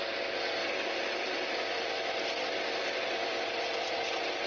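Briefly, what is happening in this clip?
Bernardo P 600 G metal lathe running steadily at about 560 rpm while a parting blade in a rear toolpost cuts off a steel bar, with a constant gear hum. There is no squeak, scream or rattle: the parting blade is cutting cleanly, without chatter.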